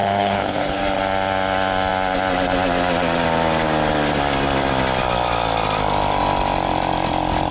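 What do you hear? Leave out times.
80cc two-stroke motorized-bicycle engine running under way.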